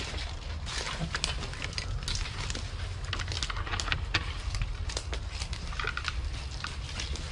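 Footsteps crunching and crackling through dry leaf litter and fallen bamboo, an irregular run of short crackles, over a steady low rumble.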